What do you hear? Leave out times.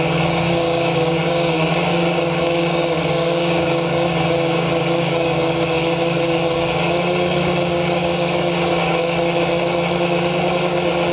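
Aerosky F450 quadcopter's four electric motors and propellers droning steadily, heard close from the on-board camera. The pitch of the drone dips and wobbles briefly a few times as the throttle is adjusted.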